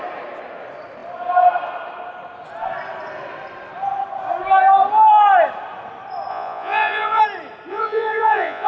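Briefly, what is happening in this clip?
Dodgeballs bouncing on a hardwood gym floor amid players' voices calling across a large echoing hall during the reset between points.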